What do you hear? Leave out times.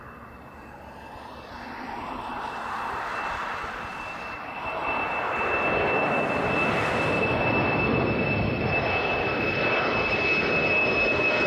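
FedEx Boeing 767-300F freighter's twin jet engines at takeoff power as it lifts off and climbs out: a jet roar that swells and dips in waves.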